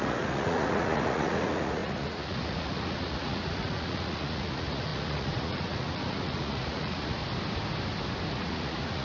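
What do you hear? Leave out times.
Steady rushing of stream water, an even hiss with no breaks.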